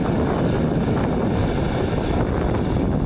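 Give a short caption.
Combine harvester running steadily through the crop, a low, even mechanical rumble with wind buffeting the microphone.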